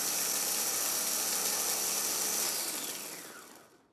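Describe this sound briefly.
Electric mini chopper grinding whole dry spices (peppercorns, cloves, cinnamon, cumin, coriander, fennel) to a powder. It runs in three long presses with short stops between, and each press begins with a rising whine as the motor spins up.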